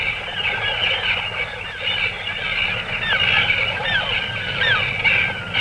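A colony of kittiwakes calling together: many short calls overlapping in a continuous din, a lot of them sliding down in pitch.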